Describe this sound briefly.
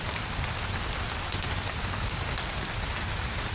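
Steady rain falling: a continuous even hiss, with scattered sharp ticks at irregular moments.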